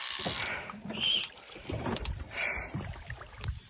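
Water splashing and sloshing beside a small aluminium fishing boat, with a hiss at the start and scattered knocks on the hull, as a hooked redtail catfish (pirarara) lies thrashing at the surface alongside.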